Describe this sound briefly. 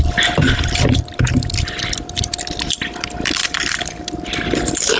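Close-miked eating: crunchy bites and chewing of crinkle-cut potato chips and a turkey sandwich layered with chips, a dense run of irregular crackling crunches with a couple of short pauses. A faint steady tone sits underneath.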